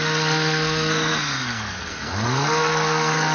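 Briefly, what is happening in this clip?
Stihl HS45 two-stroke hedge trimmer running at high throttle while cutting hedge.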